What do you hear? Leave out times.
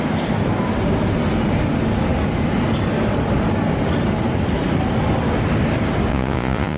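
Steady jet-aircraft engine and ramp noise at an airport apron.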